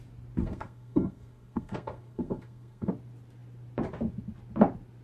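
Footsteps as light thuds about every half second, the loudest at the very start and again near the end, over a steady low hum.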